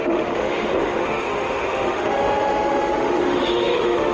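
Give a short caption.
Lionel O-gauge Acela model train running on the layout's track, with a steady rolling rumble and wheels clacking over the rail joints.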